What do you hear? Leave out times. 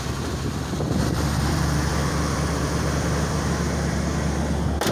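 Dodge Ram pickup's engine, fitted with a new Holley carburetor, idling steadily and smoothly with the hood open.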